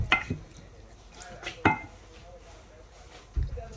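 A few light knocks in the first two seconds and a dull thump near the end: a wooden spoon knocking against a plastic microwave rice pot and being set down, with quiet between.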